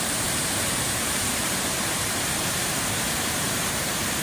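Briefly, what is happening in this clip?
River rapids and a waterfall, a steady rush of whitewater with no breaks.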